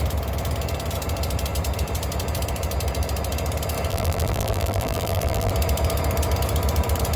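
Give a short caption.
Canadian Pacific diesel-electric locomotives rolling slowly past close by: a steady low engine drone under a fast, even mechanical rattle.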